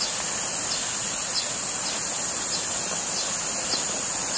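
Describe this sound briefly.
Steady high-pitched insect chorus.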